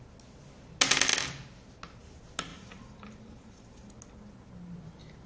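Metal-on-metal sounds of a screwdriver and the brake-disc bolts against the steel brake rotor of an electric scooter's hub motor as the disc is unbolted. A short metallic rattle about half a second in, then a sharp click, then a few light ticks.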